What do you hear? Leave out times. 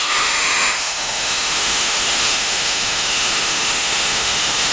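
Electric arc welding on a steel stair railing.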